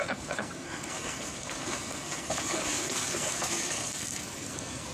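Swimming-pool water splashing and sloshing in a steady run, with scattered small splashes.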